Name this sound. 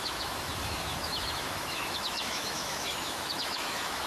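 songbird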